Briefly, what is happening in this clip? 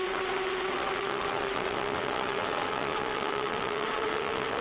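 Moscow Metro retro subway train pulling away and accelerating into the tunnel: the traction motor whine climbs steadily in pitch over a steady rumble of wheels on rails.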